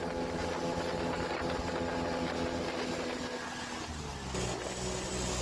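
Speedboat engine running under way, its note dropping to a lower pitch about three and a half seconds in.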